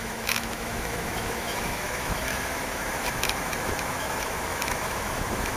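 Steady street traffic noise and wind rumbling on a bicycle-mounted camera's microphone while riding, with a few light clicks.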